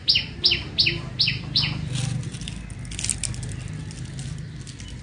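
A bird chirping a quick series of short falling notes, about three a second, that stop about one and a half seconds in. Faint ticks follow.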